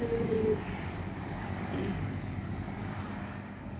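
Road traffic passing close by: motor vehicle engines running, with one engine note falling in pitch as it goes past about two seconds in.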